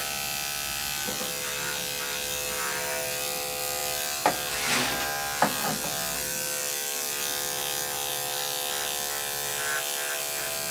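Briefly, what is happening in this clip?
Corded electric dog-grooming clippers running with a steady buzz as they shave matted hair off a dog's side. A few short knocks sound over the buzz.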